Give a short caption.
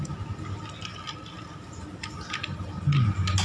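Scattered faint clicks and taps as a small metal diecast model car is handled and set back down on a hard tabletop.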